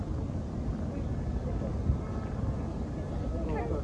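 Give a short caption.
Wind blowing across the microphone in a steady low rumble.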